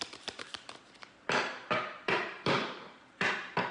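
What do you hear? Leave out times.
A deck of tarot cards being shuffled by hand: runs of rapid fluttering clicks as the cards slide and slap together, broken by sharp single taps and knocks.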